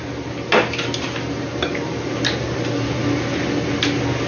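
Small clicks and taps of kitchen items being handled, one sharp click about three-quarters of a second in and a few fainter ticks after, over a steady low hum.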